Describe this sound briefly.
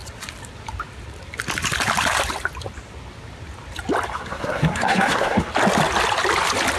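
A dog wading through a shallow stream, its legs splashing and sloshing the water in irregular bursts.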